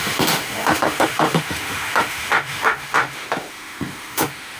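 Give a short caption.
Hammer blows on timber wall framing, nails being driven in quick runs of several strikes with short pauses between runs.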